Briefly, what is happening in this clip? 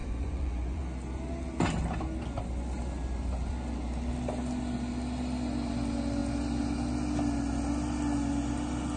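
New Holland L175 skid steer's diesel engine running under load as it clears brush, the engine note shifting up and down.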